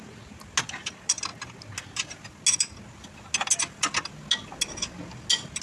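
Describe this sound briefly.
Irregular metallic clicks and clinks, a few with a brief ring, as a wrench and the mechanic's hands work the bolts of a transmission's steel support bracket. Some come in quick little runs of three or four.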